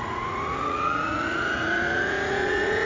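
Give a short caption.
Scale model MD900 helicopter spooling up: a whine that rises slowly and steadily in pitch as the main rotor comes up to speed.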